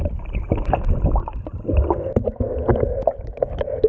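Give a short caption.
Muffled underwater rumble and sloshing of sea water picked up by an action camera held just below the surface, with many small clicks and knocks.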